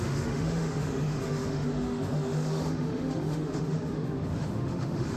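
Grave Digger monster truck's supercharged V8 engine running loud and steady as it drives across the dirt arena floor.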